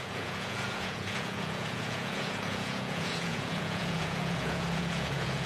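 A motor vehicle's engine running steadily with a low hum, growing louder in the second half, over a steady hiss of falling rain.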